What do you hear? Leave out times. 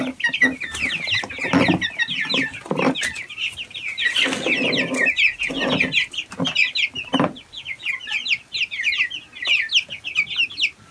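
A flock of young white broiler chickens cheeping, many short high chirps overlapping steadily.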